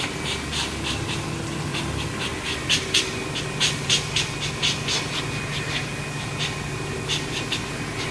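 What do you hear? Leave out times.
A black marker drawing on paper: short, irregular scratchy strokes, faint.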